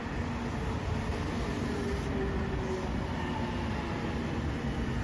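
JR Shikoku 8000-series electric limited-express train rolling slowly along the platform as it pulls in. A steady low rumble of wheels and running gear, with a faint motor hum whose tones dip slightly in pitch partway through.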